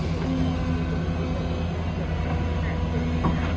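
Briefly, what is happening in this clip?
Heavy diesel engine of construction machinery running steadily.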